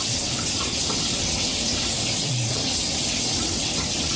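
Steady hiss of water running in a bathroom.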